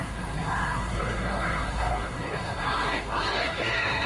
Linkou Rd., Linkou Dist. - Walking through the traditional market
Walking through the traditional market
Sony PCM D50+ Soundman OKM II
New Taipei City, Taiwan, 4 July 2012, ~09:00